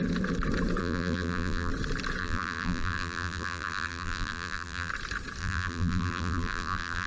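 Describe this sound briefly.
Underwater sound picked up by a snorkeler's submerged camera: a steady wash of moving water with scattered clicks and knocks.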